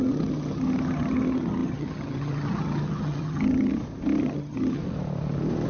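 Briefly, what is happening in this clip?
Husqvarna TE510 single-cylinder four-stroke dirt bike engine running hard, revving up and down with the throttle.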